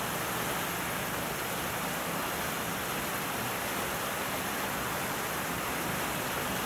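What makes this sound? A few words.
rushing noise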